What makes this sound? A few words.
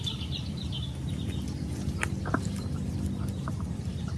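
bird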